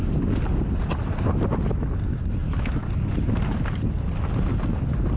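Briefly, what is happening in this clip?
Mountain bike ridden hard down a rough, rocky dirt trail: heavy wind buffeting on the action camera's microphone over a steady rumble of tyres on loose stone. Frequent sharp clicks and rattles from the bike and flicked-up rocks run throughout.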